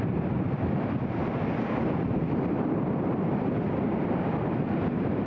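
Loud, steady rushing noise of wind buffeting the microphone, with no distinct events.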